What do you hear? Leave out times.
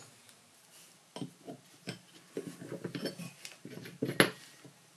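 Steel open-ended spanners clinking and knocking against a pair of nuts locked together on a threaded steel stud as the stud is unscrewed.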